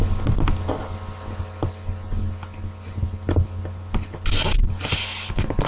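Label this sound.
handling noise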